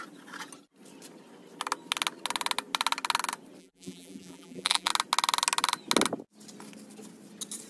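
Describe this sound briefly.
Brick-laying sounds: the wooden handle of a hammer tapping bricks down into wet cement mortar, and a steel trowel scraping mortar, in short bursts with abrupt breaks between them.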